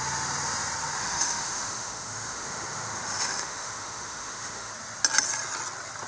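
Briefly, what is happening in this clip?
Jackfruit curry hissing and sizzling in a clay pot on a wood fire as coconut oil goes in and it is stirred, with a metal ladle clinking against the pot a few times.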